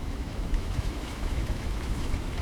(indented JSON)
{
  "title": "berlin, friedelstraße: vor kulturverein kinski - the city, the country & me: in front of kinski club",
  "date": "2012-01-04 01:57:00",
  "description": "ivy leaves fluttering in the wind\nthe city, the country & me: january 4, 2012",
  "latitude": "52.49",
  "longitude": "13.43",
  "altitude": "46",
  "timezone": "Europe/Berlin"
}